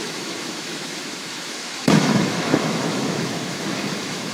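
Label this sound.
fireworks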